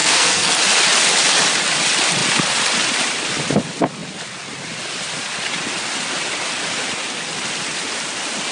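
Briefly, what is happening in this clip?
Sea rushing and breaking along the hull of a Contessa 32 yacht running downwind in about 20 knots of wind, with wind buffeting the microphone.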